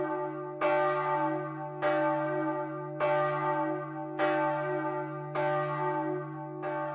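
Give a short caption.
Bronze church bell swinging in its timber tower frame.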